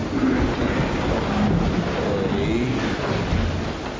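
Steady low rumble of room noise in a large hall, with faint, indistinct voices murmuring underneath.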